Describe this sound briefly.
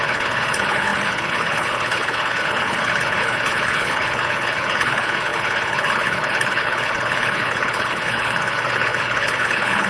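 Steady machine-like running noise: an even hiss with a low hum and a faint irregular low pulsing, unchanging throughout. The film itself is silent, so this is noise of the transfer, not a sound of the scene.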